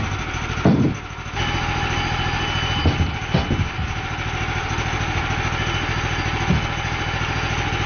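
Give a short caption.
Portable bandsaw sawmill's gas engine running steadily at idle, with several short knocks of wood and metal as the blank and sawn boards are handled on the mill bed.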